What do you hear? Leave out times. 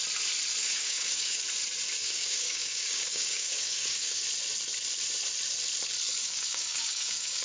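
Boneless milkfish frying skin-side down in hot oil in a pan: a loud, steady sizzle with oil spattering.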